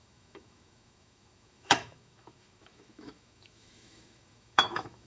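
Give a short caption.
Metal engine parts and hand tools clinking and knocking against a motorcycle crankcase as it is worked on by hand.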